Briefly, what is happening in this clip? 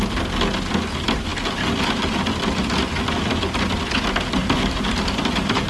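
Moderate summer rain falling on a roof window: a steady, dense hiss of drops striking the window, with many fine individual drop ticks.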